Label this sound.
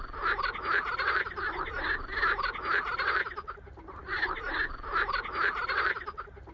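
frog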